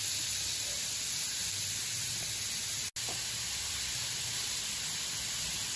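Grated raw papaya frying in hot oil in a nonstick pan, a steady sizzling hiss as it is stirred with a wooden spatula. The sound cuts out for an instant a little past two and a half seconds in.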